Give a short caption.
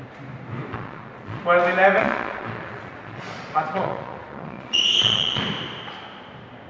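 A squash rally in an echoing court.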